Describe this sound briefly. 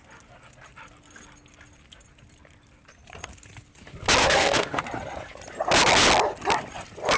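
Dog barking close to the microphone.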